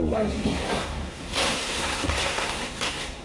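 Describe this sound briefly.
Rustling and handling noise as items are moved about by hand.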